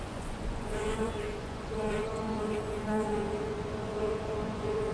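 A flying insect buzzing with a steady hum that wavers slightly in pitch and swells and fades as it moves about, dying away near the end.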